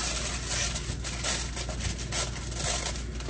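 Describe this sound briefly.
Hands working in rice and water in a metal mixing bowl in a steel sink, with light knocks against the bowl.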